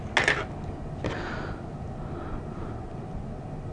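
An XT60 connector being plugged into a LiPo battery: two short clicks about half a second and a second and a quarter in, then a faint hiss. The buck regulator on the lead is wired with reversed polarity, and this plug-in burns it out.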